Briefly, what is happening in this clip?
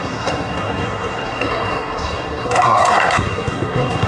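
Spectators shouting and cheering in an echoing gymnasium while a basketball is dribbled on the hardwood court.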